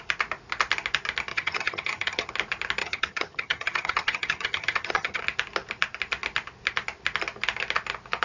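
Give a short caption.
Fast, continuous typing on an EPOMAKER DynaTab 75 mechanical keyboard: a dense run of key clacks, broken by a few brief pauses.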